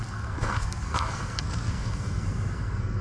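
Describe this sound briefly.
Footsteps crunching on gravel, a few irregular steps early on, over a steady low vehicle engine hum.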